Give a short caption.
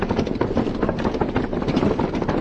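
Mountain bike tyres rolling over the spaced wooden planks of a suspension bridge: a continuous rapid clatter of knocks with the bike and deck rattling under it.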